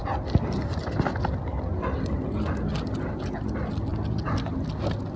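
Bernese mountain dog puppies and an adult Bernese padding over gravel: paws scuffing and clicking on loose stones in an uneven patter, with a sharper click near the end.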